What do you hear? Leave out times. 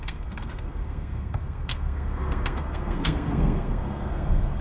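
Ratchet wrench clicking and tools clacking on metal as the mounting bolts of a new oil/coolant module are run down and tightened. Scattered sharp clicks.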